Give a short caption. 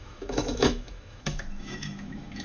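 Elma WF Pro watch cleaning machine running, its motor turning a basket of watch parts in a jar of cleaning solution with a steady hum.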